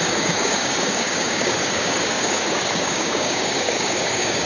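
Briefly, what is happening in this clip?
Shallow stream rushing over rocks and gravel.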